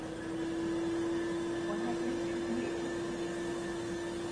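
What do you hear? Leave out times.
Steady mechanical whine from a robotic ice cream vending machine's suction-cup picking arm as it drops into the chest freezer and lifts out an ice cream cup.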